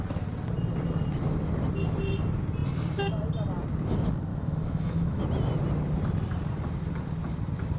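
Single-cylinder KTM Duke motorcycle engine running steadily at low speed in slow city traffic, with several short horn beeps between about one and three and a half seconds in.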